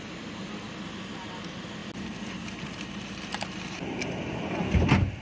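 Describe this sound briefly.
Steady hum of a van's cabin while riding.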